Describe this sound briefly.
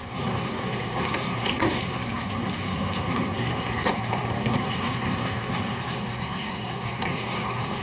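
Steady trickle of liquid, coolant draining from the cooling system. Over it come sharp clicks and knocks of hoses and clamps being handled.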